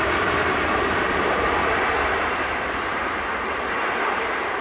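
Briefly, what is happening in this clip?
Boeing 737-700's CFM56 turbofan engines during the landing rollout.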